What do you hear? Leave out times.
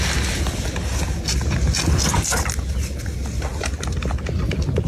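Young lamb suckling eagerly from a feeding bottle: a run of small sucking and smacking clicks.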